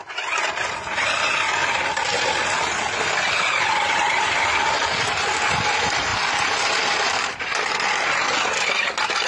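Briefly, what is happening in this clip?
Small remote-control stunt car driving over a concrete sidewalk: a wavering electric motor whine mixed with the rattle and scrape of its plastic wheels on the concrete.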